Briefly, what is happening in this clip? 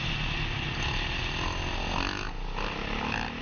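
Motocross dirt bike engine revving up and down again and again, with a few short dips in level between runs.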